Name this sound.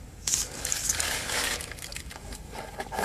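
rustling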